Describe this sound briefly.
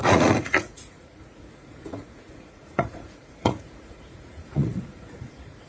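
Handling noise over a wooden tabletop.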